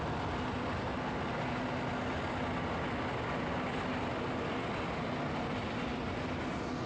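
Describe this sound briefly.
Maryland Midland freight train running by: a steady rumble of diesel engines and steel wheels on rail.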